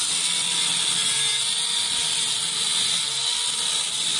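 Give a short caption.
Handheld angle grinder with a cut-off wheel cutting through a perforated steel muffler cover.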